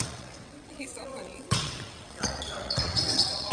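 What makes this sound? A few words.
volleyball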